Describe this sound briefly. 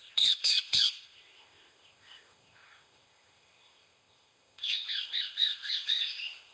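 Parrots squawking and chattering in bursts of rapid repeated calls, separated by short quiet gaps.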